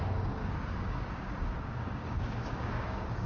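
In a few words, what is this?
car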